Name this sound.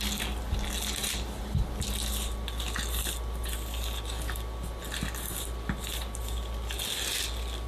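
plastic wrap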